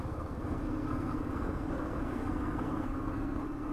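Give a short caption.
Motorcycle engine running while the bike is ridden along, a fast steady exhaust beat under road and wind noise.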